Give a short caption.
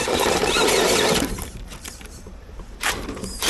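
Loose beach pebbles crunching and clattering under the tyres of a 1/8-scale RC crawler as it drives over them.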